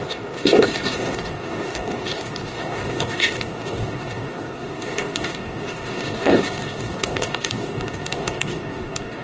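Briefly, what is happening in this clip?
Pliers and a knife clicking and scraping against a rusted, burnt-out electric motor's stator housing and charred winding leads as it is pried apart. Scattered small clicks and scrapes.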